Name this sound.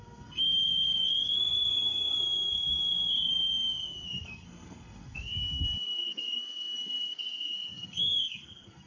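whistle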